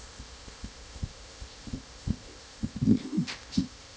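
Irregular low thumps and knocks of a handheld microphone being carried and handled as it is passed to an audience member, growing louder and more frequent in the last second or so, over a steady low hum.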